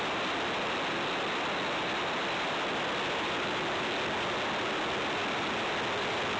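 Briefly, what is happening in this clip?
Radio-controlled Tiger Moth model biplane in flight, heard from a camera mounted on the aircraft: a steady, loud rush of motor, propeller and wind noise with a faint drone that drifts slightly up and down in pitch.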